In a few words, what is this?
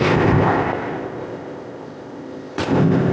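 fireworks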